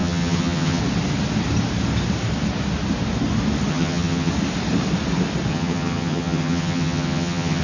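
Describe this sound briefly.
Passenger train coaches rolling through floodwater over the rails, the wheels churning up a steady rushing splash of water over a low rumble.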